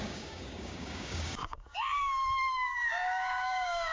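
A rushing noise, then, after a cut at about one and a half seconds in, amusement-ride passengers screaming inside a dark enclosed tube: several voices in long, overlapping screams, each sliding down in pitch.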